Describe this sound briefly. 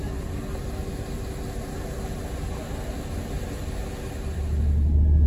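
Train cabin interior as the train pulls out of the station.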